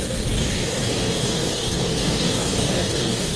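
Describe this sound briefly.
MIG welding arc crackling steadily as beads are laid on steel bucket ears and bosses, over a steady low rush.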